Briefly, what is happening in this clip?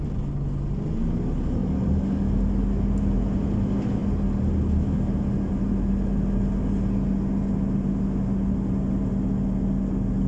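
A Scania OmniCity city bus's engine running as the bus drives, heard from inside the cabin.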